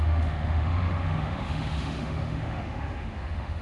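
Low, steady rumble of an idling vehicle engine, strongest in the first second or so.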